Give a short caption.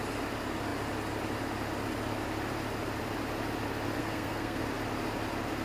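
Bosch IDS 2.1 5-ton inverter heat pump's outdoor unit running in cooling, its variable-speed compressor and condenser fan giving a steady low hum with a pulsing low end that the owner finds annoying at low compressor speeds.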